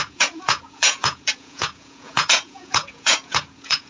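Hand hammer forging a red-hot iron bar on an anvil: a quick run of sharp metallic blows, about three or four a second, with a short pause about two seconds in.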